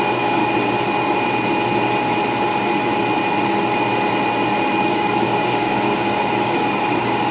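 Steady whir of a small electric motor running on, with a thin high whine held on one pitch.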